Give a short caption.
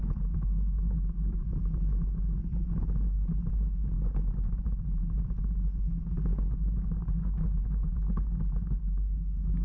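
BMC FS01 mountain bike rattling down a dirt trail at speed. Wind on the microphone and the tyres on the dirt make a steady, loud, low rumble. Frequent short knocks and clatters from the chain and frame come through it over the bumps.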